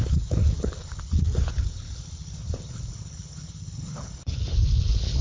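Irregular footsteps on loose dirt and stones, with wind rumbling on the microphone. About four and a half seconds in, the sound cuts abruptly to a steadier wind rumble.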